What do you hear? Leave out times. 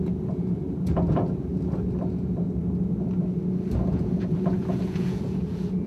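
Mini-funicular car running along its steep track.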